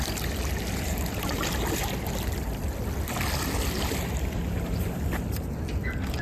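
Wind rumbling on the microphone over small waves lapping against the concrete embankment steps at the water's edge.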